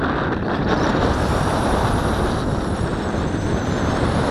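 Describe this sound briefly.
Airflow rushing over an onboard camera on a radio-controlled glider in flight.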